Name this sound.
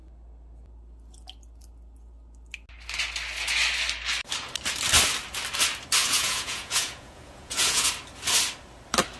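aluminium foil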